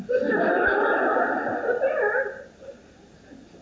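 Theatre audience laughing together in one burst of about two seconds that starts just after the beginning and fades out.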